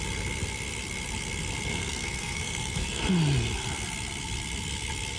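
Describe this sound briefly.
Gravel bike rolling over rough, cracked pavement: a steady rumble of tyres and wind noise.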